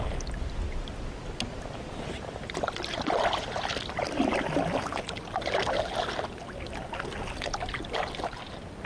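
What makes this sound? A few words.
kayak paddle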